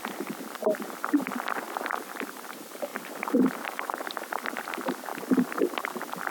hydrophones & stereo microphone